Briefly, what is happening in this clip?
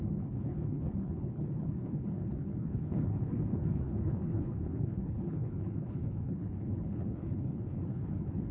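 Steady cabin noise inside a Boeing 777-200ER on approach with flaps extended: the GE90 engines and the airflow over the airframe make an even low rumble, with a few faint ticks.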